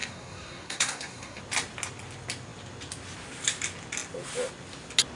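Irregular light clicks and taps as small wooden snap mousetraps are handled and set, their wire bars and springs clicking against the wood. The sharpest click comes a little after five seconds in.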